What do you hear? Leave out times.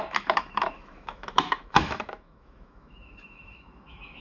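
Plastic mirror cap being pulled off a BMW M2's side mirror.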